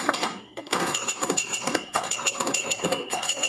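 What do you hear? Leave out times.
Older pinball machine in play: rapid clicking of relays and scoring mechanisms.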